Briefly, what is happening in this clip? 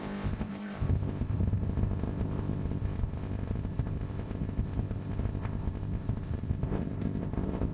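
Electric radio-controlled aircraft in flight, heard from its onboard camera.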